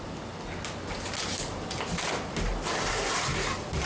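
Rustling and crinkling of shredded-paper packing fill as a hand digs through a cardboard shipping box, with a few scattered clicks and light knocks.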